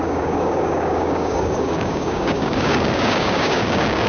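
Chinese Navy helicopter hovering low overhead: a steady rumbling rotor-and-engine noise, with wind buffeting the microphone in gusts from about halfway through.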